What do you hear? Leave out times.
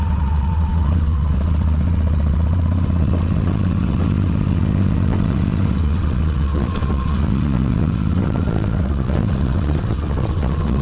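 Cruiser motorcycle's engine running steadily while being ridden along a road, its note swelling and easing several times with the throttle.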